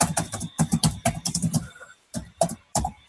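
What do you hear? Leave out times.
Computer keyboard typing in quick runs of keystrokes, with two short pauses between words.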